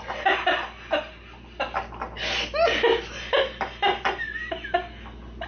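Two women laughing hard in short, broken bursts, without words.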